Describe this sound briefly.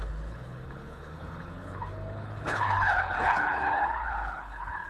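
A car engine revving hard under acceleration.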